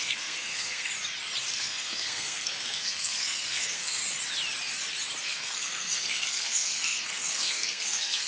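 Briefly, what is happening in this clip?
A large flock of small birds hidden in a hedge, many chirping and chattering at once in a dense, unbroken twittering.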